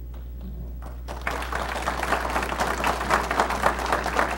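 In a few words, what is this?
applause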